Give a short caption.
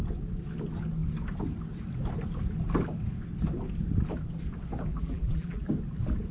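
Wind buffeting the microphone over a steady low rumble, with irregular light slaps and knocks, like water lapping against a boat's hull.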